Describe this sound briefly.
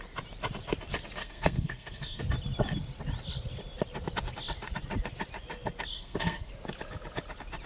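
Kitchen knife chopping walnuts on a wooden cutting board.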